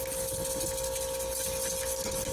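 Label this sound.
whisk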